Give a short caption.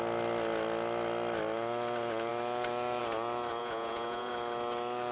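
Echo ES-250 Shred 'N' Vac leaf blower-vac's small two-stroke engine running at high throttle in vacuum mode, sucking up leaves. Its speed wavers a few times.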